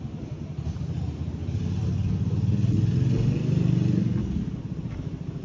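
A motor vehicle's engine running. It grows louder from about one and a half seconds in and fades again after about four seconds, as if it is going by.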